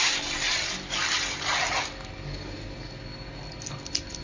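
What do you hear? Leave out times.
Beef meatball dough being squeezed and scooped by hand.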